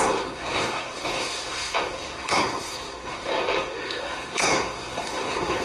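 Three steel-tip darts striking a Bull's Focus II bristle dartboard, one sharp thud each, about two seconds apart. The last hit is the loudest.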